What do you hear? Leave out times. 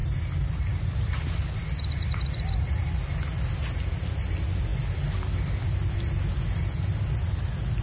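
Steady insect chorus, a continuous high-pitched trilling that holds two even tones, over a constant low rumble.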